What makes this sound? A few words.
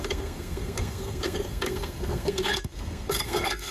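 spoon in pot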